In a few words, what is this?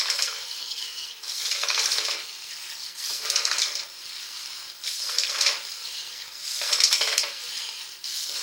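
sewer camera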